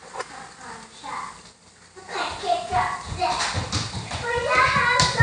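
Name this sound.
child voice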